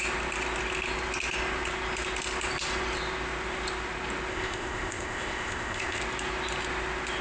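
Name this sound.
eggshell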